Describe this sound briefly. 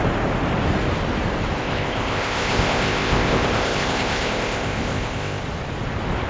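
Ocean surf: waves breaking on a beach.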